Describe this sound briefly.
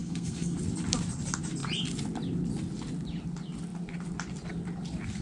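Domestic hens clucking while they feed.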